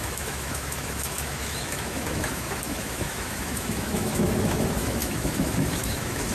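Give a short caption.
Steady rain falling with scattered drops tapping, while thunder rumbles swell and fade several times.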